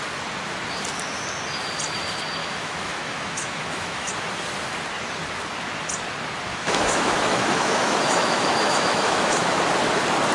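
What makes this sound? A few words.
stream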